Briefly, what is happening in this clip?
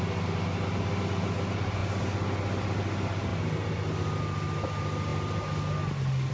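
Motorboat engine opening up to pull a water skier up out of the water.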